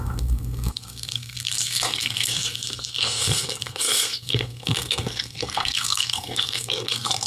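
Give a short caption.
Biting and chewing sauce-glazed fried chicken on the bone: crunchy crackle of the coating and wet chewing.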